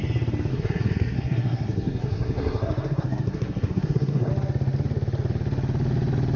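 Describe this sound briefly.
Suzuki Raider Fi 150's single-cylinder engine through an aftermarket black Indo exhaust can, running with a steady, crisp pulse as the bike rides off at low speed.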